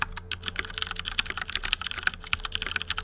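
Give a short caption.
Typing on a Fnatic Streak gaming mechanical keyboard with Cherry MX Brown tactile switches and thin ABS keycaps: a rapid stream of keystrokes that sound quite hollow.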